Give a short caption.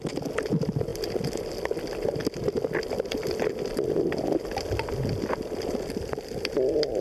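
Muffled underwater water noise picked up by a submerged camera: a steady, wavering gurgle and wash of moving water.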